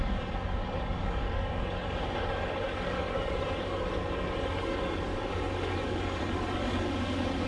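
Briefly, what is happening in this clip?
LORAM rail grinder train running along the track: a steady, heavy diesel drone from its power cars as it approaches and passes.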